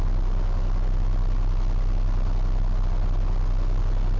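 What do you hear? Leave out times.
Non-air-conditioned double-decker bus's diesel engine idling steadily, heard from on board.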